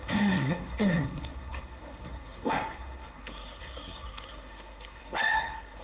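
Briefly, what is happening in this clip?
A dog barking and whining.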